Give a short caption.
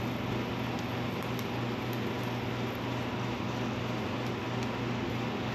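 A steady mechanical hum with an even hiss, like a fan running.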